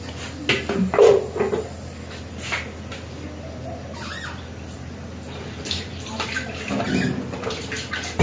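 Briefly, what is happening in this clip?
Thick blended tomato and pepper purée poured from a plastic blender jug into a pan.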